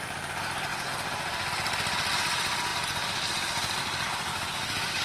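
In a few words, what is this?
power tiller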